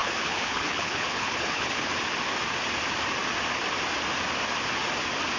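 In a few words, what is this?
falling water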